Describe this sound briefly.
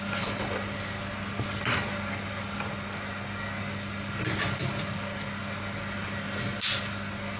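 Scattered light clicks and taps of fly-tying tools and materials being handled at the vise.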